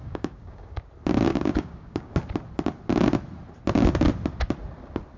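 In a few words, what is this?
fireworks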